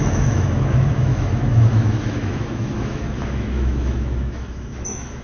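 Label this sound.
elevator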